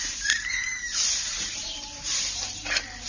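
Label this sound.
broom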